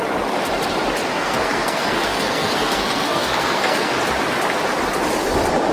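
Fast river current rushing over a shallow rocky riffle: a steady wash of moving water.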